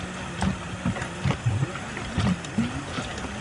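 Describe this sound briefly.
Jeep engine running at low revs while crawling a muddy trail, its tyres splashing and sloshing through puddles, with frequent short knocks and clunks as the vehicle jolts over the rough ground.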